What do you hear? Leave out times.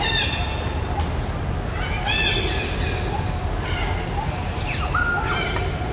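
Birds calling: many short chirps that slide quickly downward, repeating all the way through.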